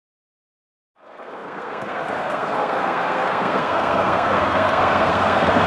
Soundscapes > Other
CRWDReac-SOCCER Millerntor Stadium Crowd Reaction Chance Missed 01 PHILIPP FEIT FCSP 29.546 Sound Of Sankt Pauli
Several authentic live recording from FC St. Pauli’s Millerntor Stadium, capturing the collective reaction of 29,546 fans to a narrowly missed scoring opportunity.
Football, Missed, Soccer, Chance, Reaction, Crowd, SanktPauli, Stadium